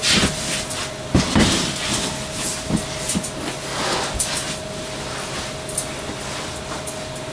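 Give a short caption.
Scattered knocks and clicks from a mini stepper machine and a selfie stick being handled as a man gets onto the stepper.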